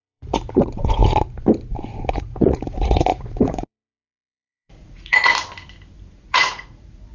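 A person quickly gulping down a mug of water close to the microphones, a run of swallows over about three seconds. Then ice cubes drop into a glass: three ringing clinks about a second apart.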